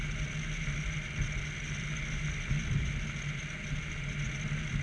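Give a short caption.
A car driving steadily along a road, heard from a camera mounted at the front of the car: a continuous low rumble of road and wind noise with a faint steady whine above it and a few brief louder bumps.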